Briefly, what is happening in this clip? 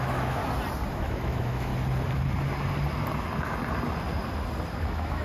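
Outdoor city ambience: wind buffeting the microphone over a steady rumble of traffic.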